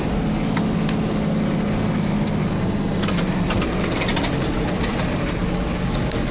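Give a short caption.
Nissan Patrol 4x4's engine running steadily at low speed, heard from inside the cab, with scattered clicks and rattles as it rolls over a rough grassy track.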